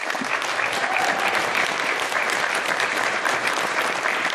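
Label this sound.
applause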